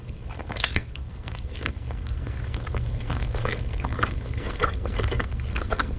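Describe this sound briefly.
Close-miked chewing and biting of a hot dog in a bun topped with mac and cheese, with many small, irregular mouth clicks.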